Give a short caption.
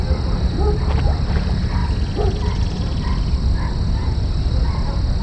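A steady high insect drone with scattered short chirps and calls over a low background rumble.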